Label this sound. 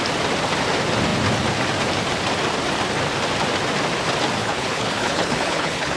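rain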